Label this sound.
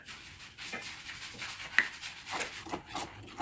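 spoon stirring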